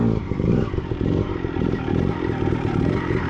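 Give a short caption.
Two-stroke single-cylinder engine of a 2001 Honda CR250 dirt bike revving up and down as it is ridden, its pitch repeatedly climbing and falling.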